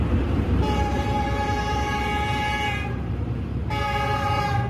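Horn of an approaching Pakistan Railways diesel locomotive sounding two blasts: a long one of about two seconds, then a shorter one about a second later, over a steady low rumble.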